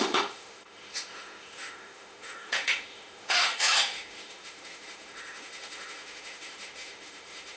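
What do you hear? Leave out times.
Stainless-steel kitchenware clinking and knocking: a mixer-grinder jar is lidded and set down and a bowl is moved about on a steel plate, in several separate bursts of clatter.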